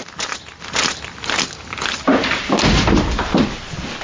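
Irregular footsteps and knocks, with a heavier thud about three seconds in.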